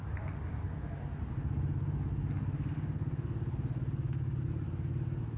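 Low, steady rumble of a running motor-vehicle engine, a little louder from about one and a half seconds in.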